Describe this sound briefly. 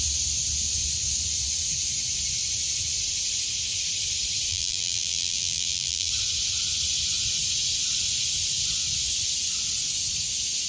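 A steady, high-pitched chorus of insects: an even, continuous drone with no breaks.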